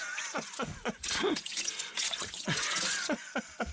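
Water splashing and trickling in a boat's live-bait tank as a hand reaches in for a live baitfish.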